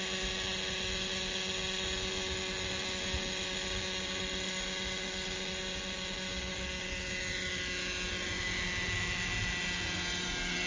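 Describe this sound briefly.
Hirobo Sceadu radio-controlled helicopter running steadily with its rotor turning as it taxis across the water surface.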